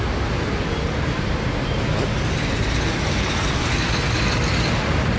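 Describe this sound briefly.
Street traffic noise: a steady din of road vehicles.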